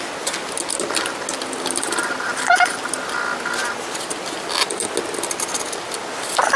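Small clicks and taps of a screwdriver tip and fingers on the plastic housing and circuit board of a robot vacuum's opened laser distance sensor, with a louder short rattle about three seconds in and another near the end.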